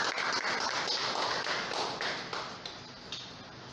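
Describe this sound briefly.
Small audience clapping.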